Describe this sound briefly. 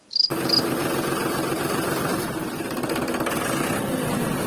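High chirping calls come in bursts.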